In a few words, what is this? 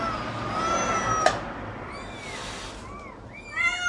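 cat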